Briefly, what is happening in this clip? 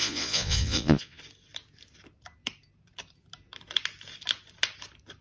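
Metal flour sifter being worked over a steel mixing bowl.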